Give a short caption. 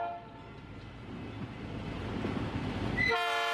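A passing train sounding its horn: two long blasts and a short one. Underneath is the rhythmic clatter of wheels over the rails and a high whine that slides down and back up in pitch.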